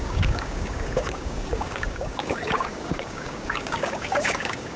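Small waves lapping and splashing right at the lake's surface, in irregular little splashes, with a low wind rumble on the microphone that dies away in the first half-second.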